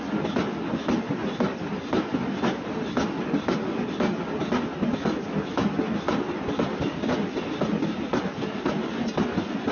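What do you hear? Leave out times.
Power hammer striking a glowing-hot steel ring held in tongs.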